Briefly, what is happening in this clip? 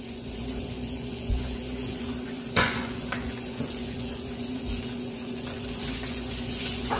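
Marinated shrimp sizzling in hot oil in a nonstick wok, a steady frying hiss. A metal spoon gives a few scattered clicks against the pan as it stirs.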